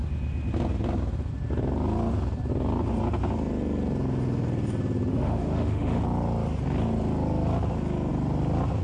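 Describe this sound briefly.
Kawasaki KFX 700 ATV's V-twin engine revving up and down over and over as the quad works through thick, peanut-butter-like mud.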